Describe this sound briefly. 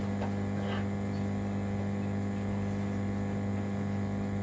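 Steady electrical mains hum, a low buzz with a stack of overtones, with a few faint clicks.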